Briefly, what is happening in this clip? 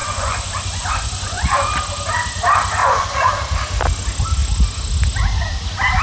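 A dog whining and yipping in two spells of quick, high calls.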